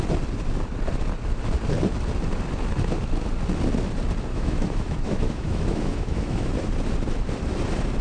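Wind buffeting the microphone of a motorcycle riding at speed, with the bike's engine and road noise underneath.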